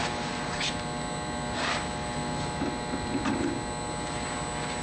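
Steady electrical hum with a few short scratchy noises scattered through it.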